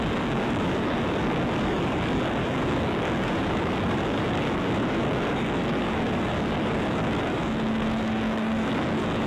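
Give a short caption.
Onboard sound of a radio-controlled Zivko Edge 540 model aerobatic plane in flight: a steady rushing hiss of motor, propeller and airflow over the plane.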